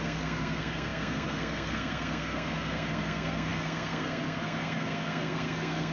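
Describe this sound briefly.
Diesel engine of a Cometto self-propelled girder transporter running steadily under load as it creeps forward carrying a bridge-girder launcher: an even, low engine drone.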